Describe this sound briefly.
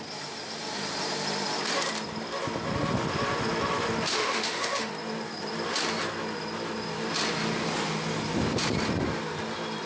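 Paper perforating and creasing machine built from an Epson Stylus Photo 1390 printer, its geared DC motor and feed rollers running steadily as a sheet passes through the rotary perforating blades.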